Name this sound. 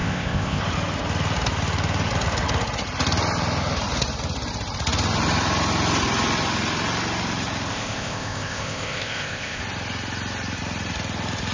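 small engine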